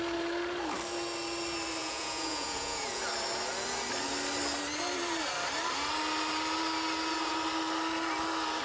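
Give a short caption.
Small electric motor of a remote-control toy vehicle whining, starting and stopping over and over, its pitch sagging now and then under load.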